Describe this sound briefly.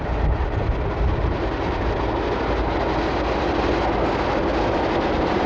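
Diesel train running past, a steady rumble of engine and wheels on rail.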